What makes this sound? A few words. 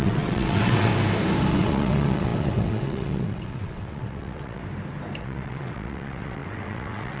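vehicle engine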